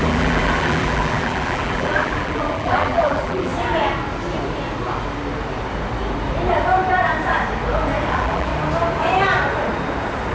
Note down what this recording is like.
Old community, In the alley, Traffic Sound, Sony Hi-MD MZ-RH1 +Sony ECM-MS907